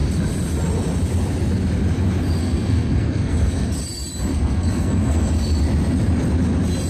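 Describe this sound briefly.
Freight cars of a CSX mixed manifest train rolling past close by, a loud, steady rumble and rattle of steel wheels on rail, with high-pitched wheel squeal coming and going.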